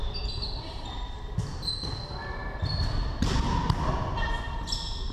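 Athletic shoes squeaking on a hardwood gym floor during a volleyball rally, with a few sharp hits of the ball, all echoing in a large gym.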